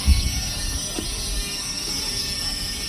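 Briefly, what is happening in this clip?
Flood-drowned pickup truck engine running with a steady drone and a light, irregular knock, which the owner suspects is a rod or a valve.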